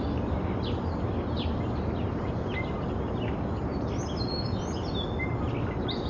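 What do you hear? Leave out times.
Outdoor ambience: small birds chirping over a steady background rush.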